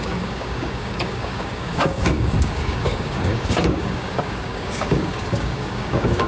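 Knocks and clatters from a replacement engine mount being worked into place by gloved hands, over a steady background rush.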